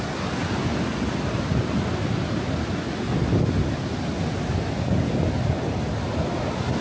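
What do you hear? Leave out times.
Ocean surf breaking and washing up a sandy beach, rising and falling in slow swells, with wind buffeting the microphone in a low rumble.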